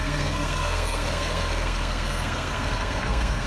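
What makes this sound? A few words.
garbage truck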